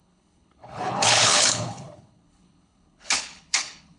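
Silver Reed knitting machine carriage sliding once across the needle bed and knitting a row, a rushing rattle that swells and fades over about a second and a half. With the partial-knitting cams bent, the carriage now knits the needles properly. About three seconds in come two sharp clicks.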